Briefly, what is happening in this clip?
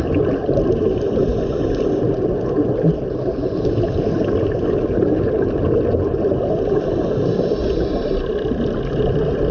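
Muffled underwater sound through a camera's waterproof housing: a steady low rushing of water.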